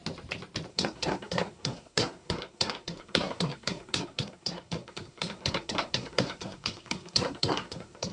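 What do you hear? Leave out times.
Hands punching down and kneading risen yeast dough for steamed buns: a few scattered soft knocks.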